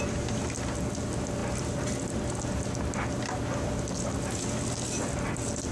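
Hands sorting cooked chicken meat in a metal roasting pan: soft, scattered clicks and light scrapes on the metal, with one sharper tap about three and a half seconds in, over a steady low hum.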